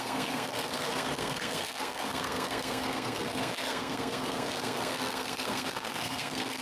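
Inflated latex 260 twisting balloons rubbing and squeaking against each other as they are rolled through and twisted together, a dense rubbery rustle with scattered squeaks.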